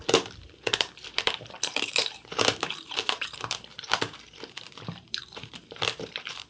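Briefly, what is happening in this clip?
Biting and chewing tangerine tanghulu.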